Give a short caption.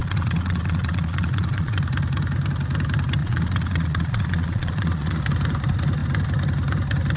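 Carbureted 111 cubic inch (1,820 cc) S&S V-twin motorcycle engine idling steadily through a custom exhaust.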